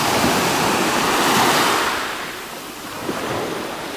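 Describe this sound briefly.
Small sea waves washing onto the beach.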